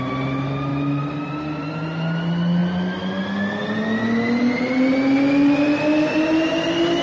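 Audi RS4 B5's 2.7-litre twin-turbo V6 pulling under full load on a chassis dynamometer, its pitch climbing slowly and steadily through the revs in a single gear pull and growing a little louder about halfway.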